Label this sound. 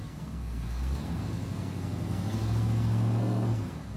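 tractor engine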